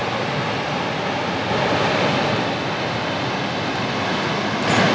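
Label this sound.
ambient noise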